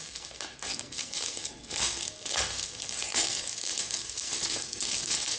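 Gift-wrapping paper crinkling and crackling as a present is unwrapped by hand, with a few sharper, louder crackles about one and a half to three and a half seconds in.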